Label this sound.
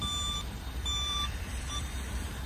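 reverse alarm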